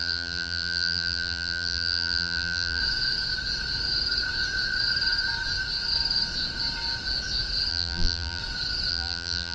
Harmony farm, Choma, Zambia - night sounds in summer
sounds at night in the summer months...